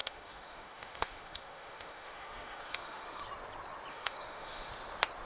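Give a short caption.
Wood fire crackling: irregular sharp pops and snaps over a steady hiss.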